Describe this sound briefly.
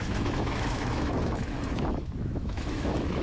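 Wind buffeting the microphone while a mountain bike rolls fast over a loose gravel trail, with tyre and frame rattle mixed into a loud, steady rush.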